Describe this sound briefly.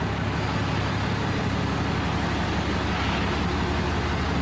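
Cummins diesel pickup truck engine running while the truck is driven.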